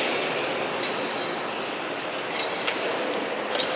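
Altar bells shaken a few times in separate short rattling jingles, rung at the elevation of the consecrated host.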